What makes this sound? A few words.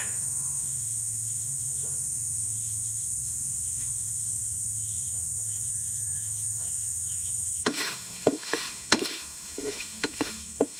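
rooster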